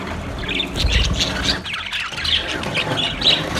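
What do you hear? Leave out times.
A flock of budgerigars chattering: a dense, continuous mix of high chirps, warbles and squawks from many birds at once.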